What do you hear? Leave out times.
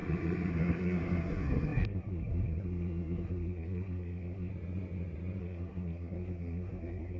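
Steady low mechanical hum, like an engine or motor running.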